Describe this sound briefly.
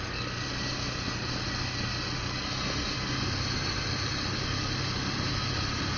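Yamaha Raptor 350 ATV's single-cylinder four-stroke engine running steadily at an even cruise, with tyre noise from a gravel track.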